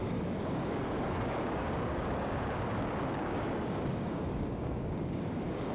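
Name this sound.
wind noise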